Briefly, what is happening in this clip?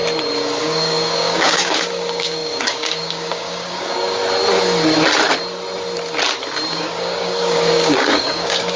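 Bissell upright vacuum cleaner running on a rug, its motor note wavering up and down. About ten loud, sharp clatters break through it, typical of coins being sucked up and rattling through the nozzle.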